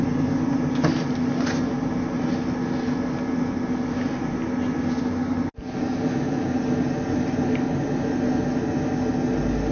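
Luminous home inverter running with a steady electrical hum. The hum cuts out for an instant about five and a half seconds in, then carries on unchanged.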